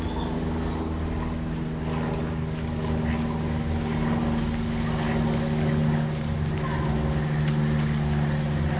berlin wall of sound-outside zirkus kabuwazi. j.dickens 020909
Berlin, Germany